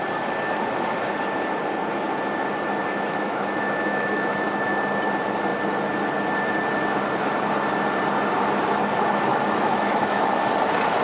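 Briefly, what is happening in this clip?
Green heritage diesel locomotive running as it draws slowly alongside, a dense engine noise with a steady high whine, growing louder as it nears.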